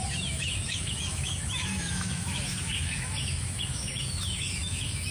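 Many small birds chirping and calling in quick, overlapping phrases, over a steady low outdoor rumble.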